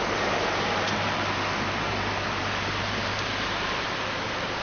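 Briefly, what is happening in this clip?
Mercedes-Benz convertible's electro-hydraulic soft top folding down.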